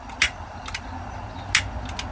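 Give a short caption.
A hand-held gas lighter clicking as it is sparked at a gas hob burner.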